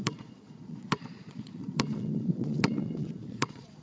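Basketball dribbled on an outdoor asphalt court: five sharp, evenly spaced bounces, a little more than one a second.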